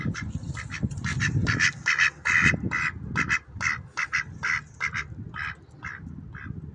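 A duck quacking in a rapid run of short calls, about three a second, loudest in the first half and thinning out near the end, over a low rumble.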